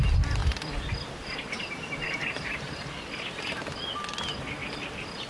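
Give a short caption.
Outdoor field ambience.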